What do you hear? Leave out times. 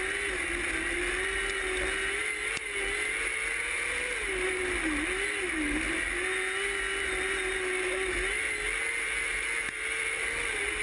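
Non-wing micro sprint's motorcycle engine running hard, heard from on board.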